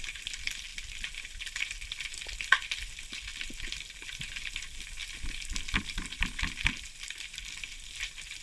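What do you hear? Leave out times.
Underwater crackle of snapping shrimp on a rocky reef: a dense, steady crackling of countless tiny clicks.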